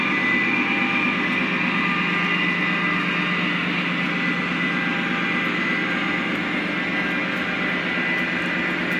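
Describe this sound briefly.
Lionel Legacy model freight train running past on three-rail track: a steady rolling rumble with a constant motor hum.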